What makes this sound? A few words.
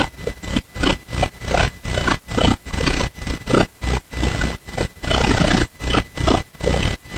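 crackling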